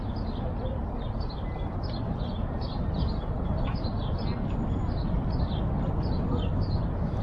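Birds chirping over and over, short falling chirps about two or three a second, over a steady low rumble.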